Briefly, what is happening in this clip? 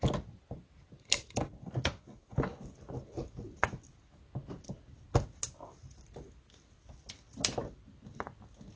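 Pliers and hands working on a snowmobile fuel pump's hose clamps and rubber fuel lines: irregular clicks, taps and rubbing.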